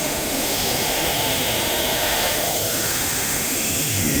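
Compressed air hissing steadily out of a loose air hose between two passenger rail carriages, a loud, even rush with no break.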